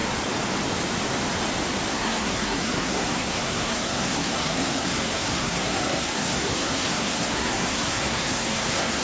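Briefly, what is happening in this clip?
Johnston Canyon's Upper Falls pouring into its plunge pool.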